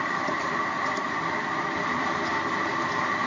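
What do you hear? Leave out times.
Steady roar and hiss of a street-food gas burner with hot oil deep-frying, a faint steady whistle held over the noise.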